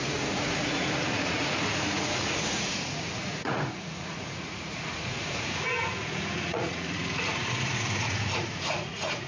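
A heavy fish-cutting knife chopping silver carp on a wooden block. There is one sharp, loud chop about three and a half seconds in, then a run of lighter knocks and scrapes near the end.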